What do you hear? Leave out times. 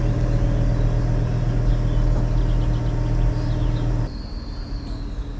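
Engine of an aerial work platform (cherry picker) running at a steady idle.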